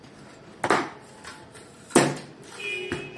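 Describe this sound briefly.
Handling noise of a tripod light stand being slid out of its cardboard box and its legs unfolded: a handful of short clacks and scrapes of the stand and box, with quiet between them.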